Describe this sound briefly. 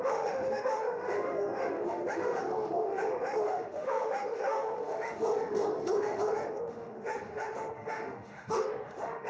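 Many dogs barking at once without letup in a shelter kennel, a dense overlapping chorus.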